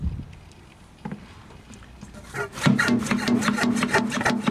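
Hand bilge pump being worked to pump water out of a floatplane float compartment. A knock comes at the start, then from near the middle rapid rhythmic strokes of the plunger rubbing and sucking in the pump barrel.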